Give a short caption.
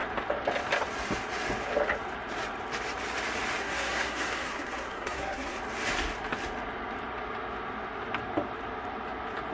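Groceries being handled at a small fridge: plastic bags rustling, with scattered knocks and clunks of food and fridge parts.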